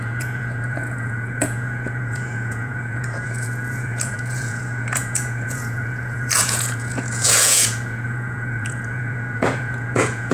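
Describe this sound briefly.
Fingernails picking and tearing at the sealed packaging of a cardboard smartphone box.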